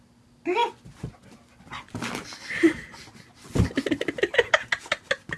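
A dog vocalising during rough play with a person: a few short calls, then a quick run of about six short calls a second through the second half.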